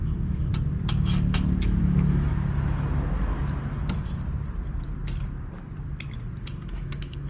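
Eating sounds: a metal spoon clicking and scraping against a ceramic bowl, with chewing and mouth noises, as sharp scattered ticks over a steady low hum.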